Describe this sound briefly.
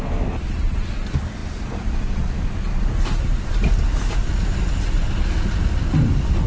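Bus engine and road rumble heard from inside a moving non-AC bus, with wind noise.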